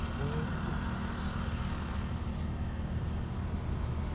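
Small portable generator running steadily, a low engine hum.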